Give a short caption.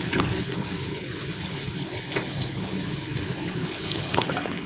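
Hot oil sizzling steadily around besan-coated pea-pod fritters (bhaji) as they deep-fry, with a few small pops.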